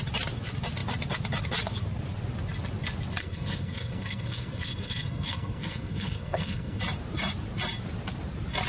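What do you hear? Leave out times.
Cleaver blade scraping the scales off a climbing perch on a wooden chopping block.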